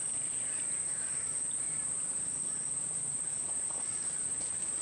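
Insects droning steadily in one continuous high-pitched buzz.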